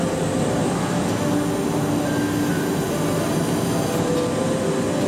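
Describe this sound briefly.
Steady din of a busy hall: many overlapping distant voices over continuous machine noise, with no single sound standing out.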